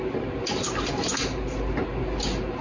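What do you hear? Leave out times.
Light metallic clicks and clinks, a handful spread at uneven intervals, as a steel bracket is held and shifted against a bicycle's rear frame stay, over a steady background hum.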